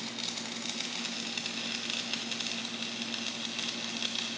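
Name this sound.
welder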